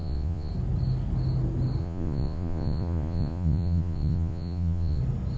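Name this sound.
cricket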